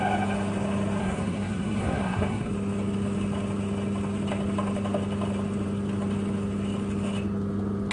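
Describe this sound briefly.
Small belt-driven metal lathe running steadily, its electric motor humming.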